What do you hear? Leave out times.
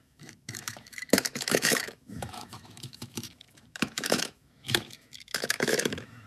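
Die-cast metal toy cars being pushed aside and handled on a tabletop, clinking against each other and sliding with irregular clicks, knocks and short scrapes.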